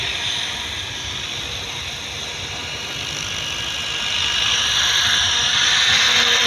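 Electric 700-size RC helicopter (KDS 700, flybarless, on two 6S packs) in flight: a steady whine of motor and rotor blades, growing louder over the last three seconds.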